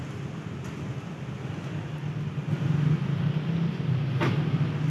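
Toyota Vios Gen 2 (Limo) 1.5-litre 1NZ-FE four-cylinder engine idling with a steady low hum, with a single click about four and a half seconds in.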